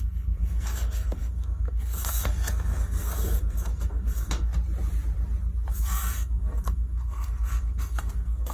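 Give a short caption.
Pages of a Vogue magazine being handled: a hand rubbing and pressing the wrinkled paper and turning pages, giving irregular crisp rustling and crinkling with scattered sharp ticks.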